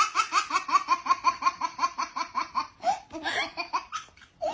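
High-pitched, child-like laughter: a fast run of 'ha-ha' pulses, about five a second. It slows and breaks up about three seconds in, then gives a few last gasps and cuts off suddenly near the end.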